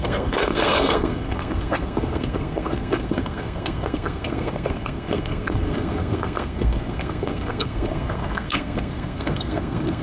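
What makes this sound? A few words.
chewing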